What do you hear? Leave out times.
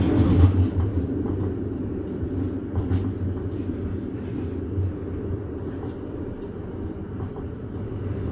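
A Düwag GT8S articulated tram running, heard from inside the car: a steady rumble of wheels on rails with scattered knocks.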